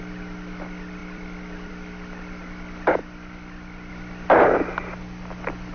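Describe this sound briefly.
Steady hum and hiss of the Apollo 17 air-to-ground radio link while nobody talks, broken by a few short bursts of static.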